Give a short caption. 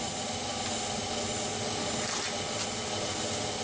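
Steady machine hum made of several even tones with a high whine above them.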